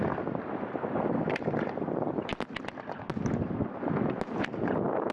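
Professional fireworks display: many sharp bangs and cracks at irregular spacing, several in quick clusters, over a continuous rushing background.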